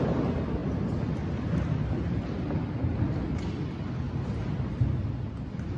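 Low rumbling room noise in a large reverberant church, with soft shuffling of people moving about and a brief knock near the start and again about five seconds in.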